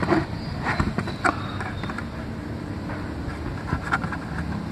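Scattered light clicks and taps of a screwdriver and fingers handling a netbook's plastic case, several in the first second and a half and a few more around four seconds in.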